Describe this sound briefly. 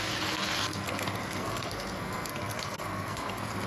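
Hot oil sizzling steadily as spice-marinated crab pieces fry in a wok.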